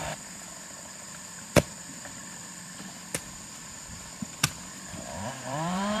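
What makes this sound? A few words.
hoe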